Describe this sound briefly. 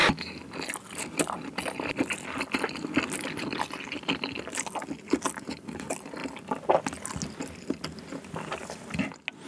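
Close-miked chewing of sweet potato pizza, with crunching crust, crackles and wet mouth sounds.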